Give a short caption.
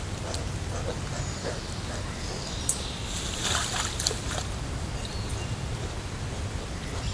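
Coyote wading through a shallow creek: its steps make intermittent splashing and trickling in the water, coming in several spells.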